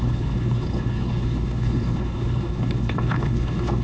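Steady low background hum with a few faint light clicks about three seconds in.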